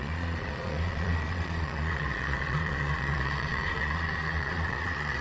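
Battery-powered toy train running on plastic track: its small electric motor whirs with a steady high whine over a low rumble from the wheels on the track.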